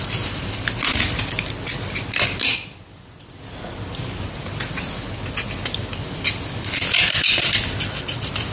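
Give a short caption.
Snap-off utility knife blade cutting and scraping through thin plastic from a bottle: irregular runs of sharp clicks, crackles and scrapes, broken by two short near-silent gaps.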